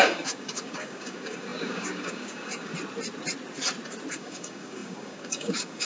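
Pencil scratching on paper in short, irregular shading strokes, faint, with a louder scrape right at the start.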